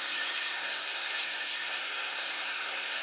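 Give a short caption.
Side-mounted spindle of a 4-axis CNC router running at speed with a steady high whine as its bit cuts into a block of expanded polystyrene foam.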